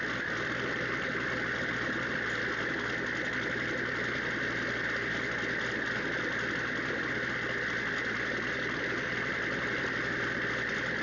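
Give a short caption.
Twin-turbocharged, cammed 6.2-litre LS3 V8 of a Pontiac G8 GXP idling steadily through a custom stainless exhaust with quad tips.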